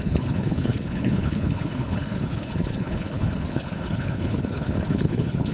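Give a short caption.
Small fishing boat's engine running steadily, a continuous low rumble.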